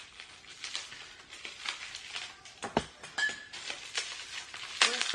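Plastic packaging being opened by hand: rustling and crinkling with scattered small clicks and taps, and one sharp click about three seconds in. A short hummed note from a person's voice near the end.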